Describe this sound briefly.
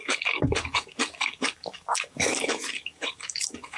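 Close-miked mukbang eating sounds: a person chewing and biting food in dense, rapid mouth noises.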